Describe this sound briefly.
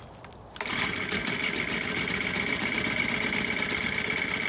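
Homemade outboard's 31cc four-stroke Honda GX31-clone engine pull-started.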